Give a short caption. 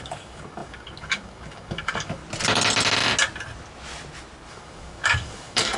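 Small metal screws and hard plastic kit parts clicking, clinking and rattling on a wooden tabletop as a plastic toy robot kit is put together with a small screwdriver.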